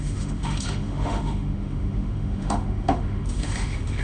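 Water poured from a plastic bottle into tall LED light-up drinking glasses, in short irregular splashes and trickles.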